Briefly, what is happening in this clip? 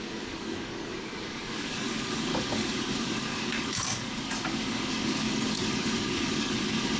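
Ninja dual-basket air fryer's fan running steadily in its cool-down cycle.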